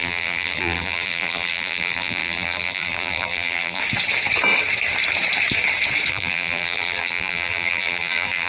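Fish pieces frying in hot oil in a wok: a steady sizzle dotted with small crackles, with one sharper pop about four and a half seconds in.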